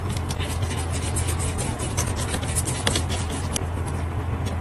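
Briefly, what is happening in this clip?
Light irregular clicks, ticks and scrapes of gloved hands and metal tweezers handling a DJI Mini 3 Pro's small plastic parts and circuit board, over a steady low hum.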